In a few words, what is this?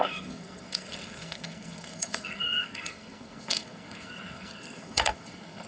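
bonsai wire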